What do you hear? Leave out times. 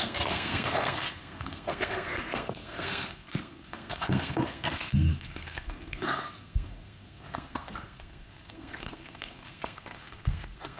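Unboxing packaging handled by hand.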